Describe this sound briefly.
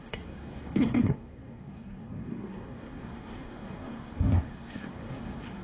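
Chicken and vegetables sizzling in a hot wok as they are stir-fried, with a steady frying hiss and frequent sharp clacks and scrapes of the spatula against the pan.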